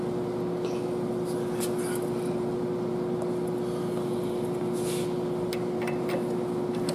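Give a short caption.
Steady machine hum of a workshop.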